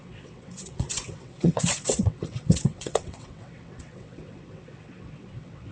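A cardboard soda box rustling and bumping as kittens scramble into and against it on a carpet: a cluster of scuffles and knocks from about a half to three seconds in, then only faint ticks.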